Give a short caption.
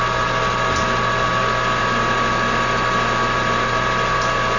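Metal lathe running at a steady speed for single-point threading, its spindle and gearing giving a constant whine of several fixed tones over a low hum.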